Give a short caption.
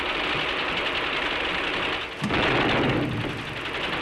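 Film projector running with a steady mechanical clatter.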